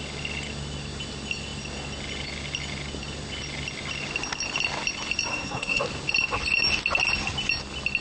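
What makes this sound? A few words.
dog bell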